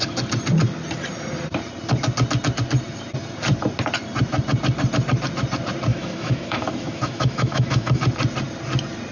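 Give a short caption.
Kitchen knife chopping vegetables on a cutting board.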